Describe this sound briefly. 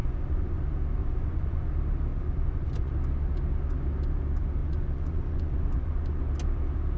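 Peugeot 206 car driving: a steady low engine and road rumble.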